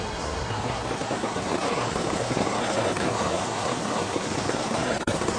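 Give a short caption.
Heavy rain pouring onto a flooded street.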